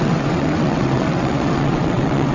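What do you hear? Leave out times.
Kintetsu 2000 series electric train standing at an underground platform, its onboard equipment giving a loud, steady running noise.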